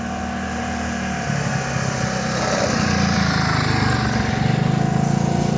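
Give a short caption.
Electric multiple-unit train passing on the rails.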